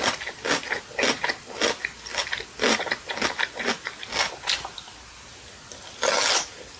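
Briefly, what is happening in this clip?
Crisp crunching and chewing of kimchi, napa cabbage and young ponytail radish (chonggak), bite after bite in quick succession.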